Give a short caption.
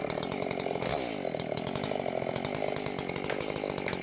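Two-stroke chainsaw felling a casuarina tree: idling.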